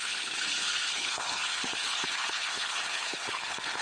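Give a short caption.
Freshly cut potato strips frying in a little hot oil in a small pan: a steady, dense sizzle with scattered crackles.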